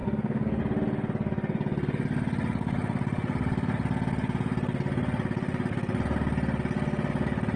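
Small boat's engine running steadily underway, a fast, even putter with no change in speed.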